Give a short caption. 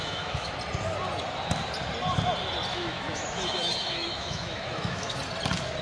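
Indoor volleyball hall during play: a continuous mix of players' shouts and spectators' voices, with repeated sharp smacks of balls being struck and bouncing. High-pitched squeaks come and go throughout.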